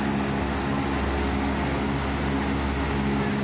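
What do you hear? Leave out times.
Giant stage fan blowing a strong steady rush of wind.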